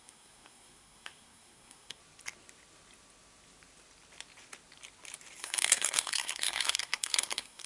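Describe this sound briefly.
A cat crunching a dry treat taken from the owner's fingers.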